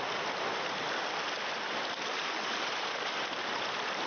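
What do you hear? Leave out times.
Fast-flowing river rushing over rapids, a steady even rush of water.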